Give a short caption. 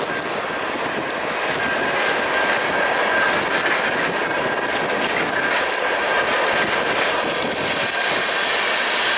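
Freight cars of a mixed freight train rolling past on the rails: a steady rumble of wheels on track with a faint, steady high-pitched squeal.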